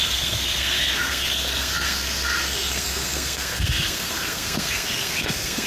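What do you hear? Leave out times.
Birds chirping faintly.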